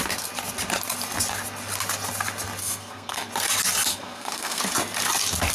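Cardboard phone-box packaging being handled: the inner tray and lid slid and lifted out, giving irregular scrapes, rustles and light knocks.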